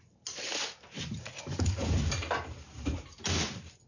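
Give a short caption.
Small clicks and clinks of steel parts and a hex key being handled while a machine tailstock is assembled.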